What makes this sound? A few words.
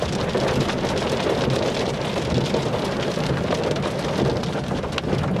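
hail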